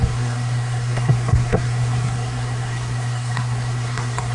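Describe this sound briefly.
Scattered computer mouse clicks and keyboard keystrokes.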